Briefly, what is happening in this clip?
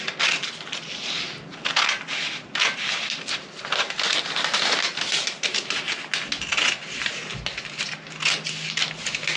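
Scissors cutting through a pattern.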